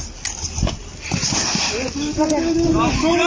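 A few dull thumps of feet and a football on an artificial-turf pitch during a goalkeeper drill, the loudest about half a second in. A long, drawn-out shout starts about halfway through.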